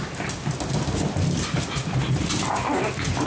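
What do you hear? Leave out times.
Chihuahua puppies play-fighting on a tile floor: a few short puppy cries among quick clicks and taps of small claws and paws on the tiles.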